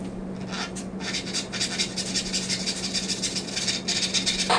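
Brass-backed dovetail saw cutting straight down into the end grain of a pin board: a steady run of light, rasping saw strokes through the wood.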